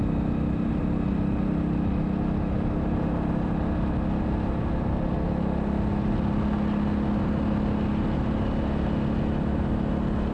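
Motorcycle engine running at a steady pitch while cruising at constant speed, with no gear changes or revving.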